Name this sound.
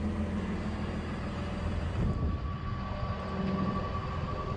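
truck engine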